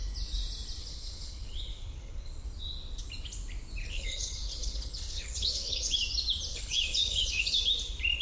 Eurasian Blackcap solo. Common Chiffchaff announcing bad weather (the repetitive toui ? toui ? toui ?)
Montigny-le-Tilleul, Belgium, 3 June 2018